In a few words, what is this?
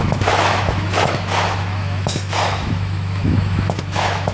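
gunshot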